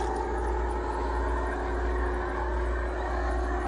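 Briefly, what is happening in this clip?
A vehicle running steadily with a deep rumble and shifting mid-pitched whines.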